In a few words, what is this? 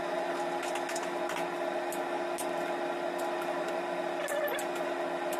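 scissors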